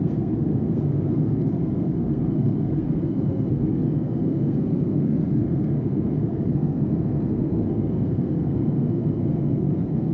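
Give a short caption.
Steady low rumble of a jet airliner's cabin noise in cruise flight: engine and airflow noise heard from inside the cabin.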